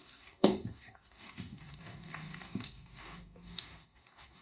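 Plastic wrap and bubble wrap crinkling under gloved hands working at a taped-up parcel. A single short, loud, sharp sound comes about half a second in, and a low steady hum runs for a couple of seconds in the middle.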